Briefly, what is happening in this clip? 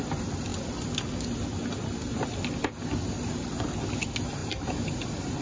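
A hand-held can opener working around the lid of a tin can of pork and beans, with scattered metal clicks and knocks.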